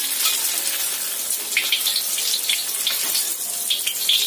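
Tofu deep-frying in hot oil in a wok: a steady crackling sizzle with sharp pops, and a few metal clinks as the fried pieces are scooped out with a ladle into a strainer.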